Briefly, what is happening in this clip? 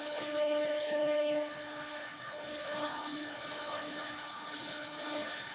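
CNC router spindle carving a relief pattern into a solid wood door panel: a steady high whine over a constant hiss of cutting, with the pitched tone swelling and fading in irregular stretches as the bit works through the wood.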